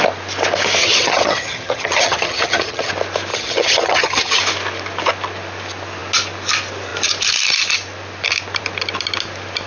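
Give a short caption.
Cardboard packaging of an AMD FX-8350 processor's retail box being handled and opened by hand: repeated scraping, tapping and rustling. A low steady hum runs underneath.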